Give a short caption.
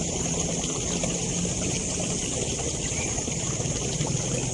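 Water trickling steadily in a small ditch over a steady high hiss.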